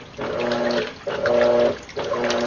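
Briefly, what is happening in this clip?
Electrolux LWI13 washing machine agitating a load of towels in water.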